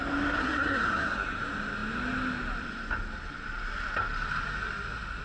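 Bus passing close by on a wet road: its engine and the hiss of its tyres swell about half a second in and then ease off. Two short sharp clicks come later.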